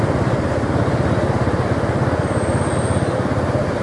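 Motor scooter's small engine running steadily while riding, heard from the rider's seat, with a fine rapid pulse in its low drone.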